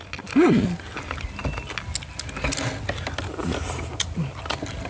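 Chopsticks clicking lightly against ceramic rice bowls and plates at a shared meal, a scatter of small sharp clinks. A brief vocal sound comes about half a second in, with faint voices later.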